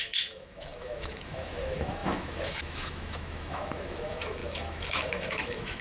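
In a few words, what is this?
clicker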